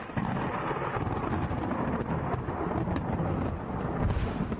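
Thunderstorm: thunder rumbling over steady rain, with a louder low rumble about four seconds in.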